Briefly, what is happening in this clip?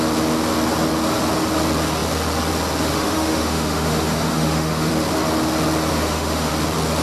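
Light aircraft's piston engine and propeller running at a steady drone in flight, heard from inside the cockpit.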